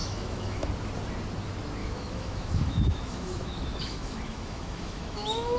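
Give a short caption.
A dingo howling.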